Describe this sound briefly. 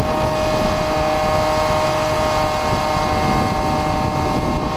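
Onboard sound of an Airfield Extreme Surfer 2400mm RC glider in flight: its electric motor and propeller whining steadily over a heavy rumble of wind on the camera microphone.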